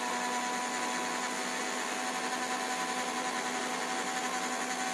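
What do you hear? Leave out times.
Electric mixer-grinder (mixie) blending curd, ice and tender coconut into lassi, its motor running at a steady high speed.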